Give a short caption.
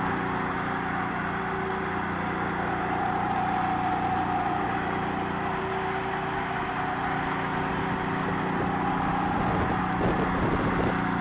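Ride-on power trowel's engine running loud and steady while its rotating blades finish fresh concrete.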